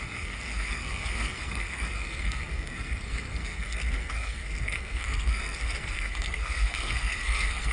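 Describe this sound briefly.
Water washing and splashing around the hull and paddle of an Eddyline Raven sea kayak in choppy, wind-driven waves, under a low rumble of wind on the microphone.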